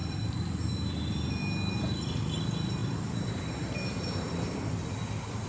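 Steady low rumble under thin, high-pitched insect chirring that comes and goes.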